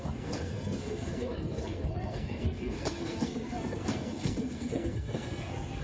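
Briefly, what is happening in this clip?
Passenger coaches of a departing train rolling past with a steady rumble, their wheels clicking over the rail joints.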